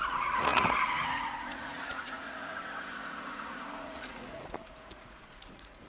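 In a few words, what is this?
car tyres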